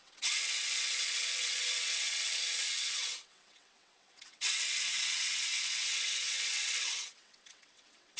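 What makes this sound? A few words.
electric carving knife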